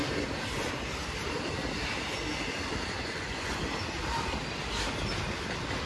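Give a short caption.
Intermodal freight train cars rolling past close by, wheels clattering over the rail joints, with a few faint high wheel squeals.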